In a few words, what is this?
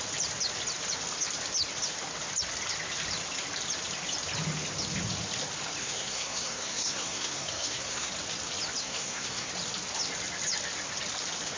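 rain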